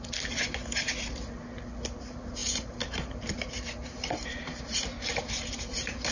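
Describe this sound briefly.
Pokémon trading cards and booster-pack wrappers being handled: faint, irregular short scraping and sliding strokes with scattered clicks and some tearing.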